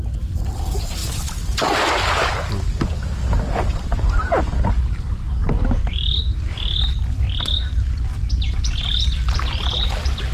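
A cast net hits the water with a splash about two seconds in. From about six seconds on, a series of short high chirps repeats roughly once a second, over a low steady rumble.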